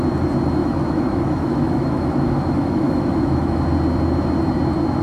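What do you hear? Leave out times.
Airliner cabin noise in flight: a steady, even drone of engines and rushing air, heaviest in the low range, with a faint steady high whine over it.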